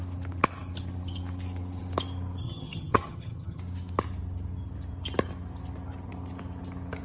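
Pickleball rally: the plastic ball is struck back and forth by paddles, giving about six sharp pops spaced roughly half a second to a second and a half apart. A steady low hum runs underneath.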